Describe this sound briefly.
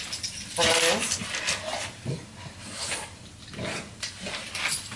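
A dog's leash and harness being handled and clipped on: metal clips and buckles clinking and rattling in scattered short taps.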